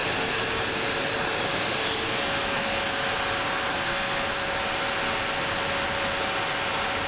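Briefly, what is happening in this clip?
Cummins 1500 kW diesel generator set running at a steady speed, loud and even with a few constant whining tones over the engine noise.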